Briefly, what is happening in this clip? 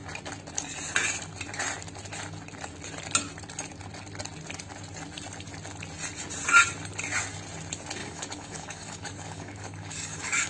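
Steel spoon scraping and clinking against the iron kadai in irregular strokes while stirring a thickening milk-cake mixture of milk, mawa and sugar.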